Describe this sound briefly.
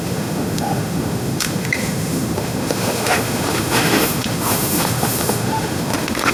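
Steady outdoor background with scattered sharp clicks and taps.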